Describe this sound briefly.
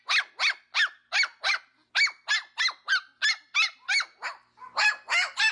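Parrot calls: a peach-faced lovebird gives two short high chirps.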